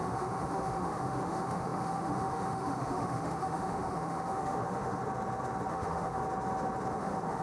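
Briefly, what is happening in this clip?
Tractor-driven Wakely 1240 Mobile crimper running steadily while crimping maize and discharging it up its elevator: a constant mechanical rumble and rattle with a steady whine over it.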